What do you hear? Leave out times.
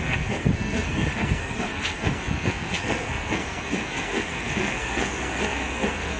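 Steam locomotive working slowly while shunting.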